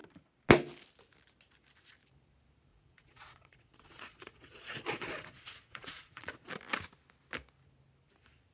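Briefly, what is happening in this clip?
Rubber balloons being rubbed and handled in the hands, making crinkly, tearing rustles in several bursts with quiet gaps between them.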